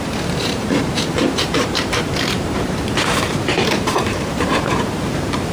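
Scissors snipping short cuts into folded white cardstock: faint, irregular snips and blade clicks.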